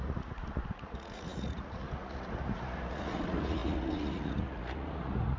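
Road traffic rumbling past with wind on the microphone; one vehicle's sound builds to a peak shortly before the end and then falls away.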